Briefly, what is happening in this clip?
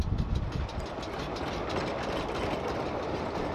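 Narrow-gauge steam train passing: a low rumble as the locomotive approaches.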